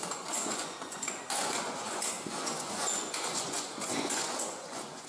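Scattered knocks and clacks of a competitor moving across ninja obstacle course equipment, over a faint hall murmur.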